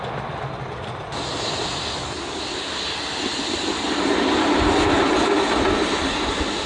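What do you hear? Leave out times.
A 7¼-inch gauge miniature steam locomotive approaching and running past.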